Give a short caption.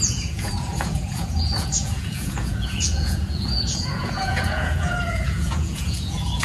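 Birds calling: scattered short chirps and clucks, some sliding in pitch, over a steady low rumble.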